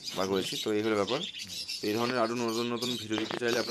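A man's voice talking, with small cage birds chirping in the background.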